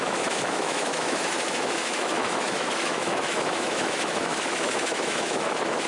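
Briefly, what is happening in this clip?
Light turbine helicopter with a two-bladed main rotor.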